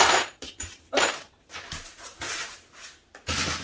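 Plastic protective wrapping rustling and crinkling in several short bursts as flat-pack furniture parts are unwrapped, the loudest burst right at the start.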